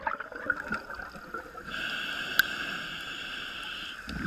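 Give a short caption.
Scuba regulator breathing heard from the diver's own mask.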